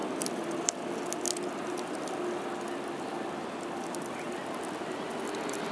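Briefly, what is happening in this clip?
Outdoor ambience.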